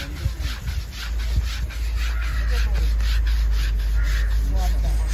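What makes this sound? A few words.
scrubbing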